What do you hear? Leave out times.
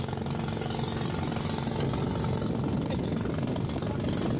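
Small engine of an outrigger boat running steadily while towing a bamboo raft, with water splashing along the raft's side.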